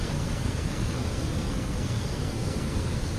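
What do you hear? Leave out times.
Steady low rumble with an even hiss above it: wind buffeting the microphone over the rush of river water.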